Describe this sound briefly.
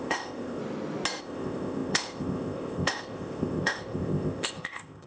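Hand hammer striking a red-hot steel rasp on an anvil while rough-forging a kukri blade.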